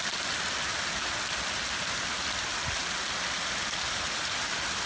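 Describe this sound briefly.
A heavy downpour of rain mixed with hail beating on maize plants and wet ground. It is a steady, dense hiss with scattered sharp ticks from individual stones striking.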